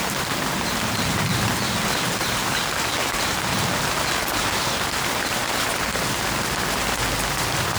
London Borough of Lewisham, Greater London, UK - Ice Cream in the Rain
Ice cream vans seem very hard working in this part of town. Heard while recording foxes and parakeets at Hither Green Cemetery